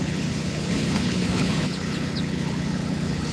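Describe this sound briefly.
Steady low mechanical hum, like a running engine or traffic.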